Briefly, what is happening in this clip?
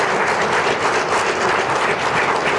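An audience applauding.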